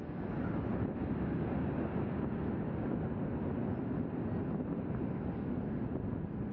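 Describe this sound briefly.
Twin-engine jet airliner rolling out on the runway just after touchdown, its engines giving a steady rumbling roar, with wind buffeting the microphone.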